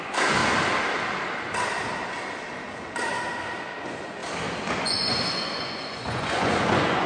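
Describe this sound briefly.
Badminton rally in a large echoing hall.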